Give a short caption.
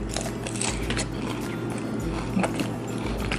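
A person biting into and chewing a shrimp taco topped with cold, crispy coleslaw, with irregular crunches throughout.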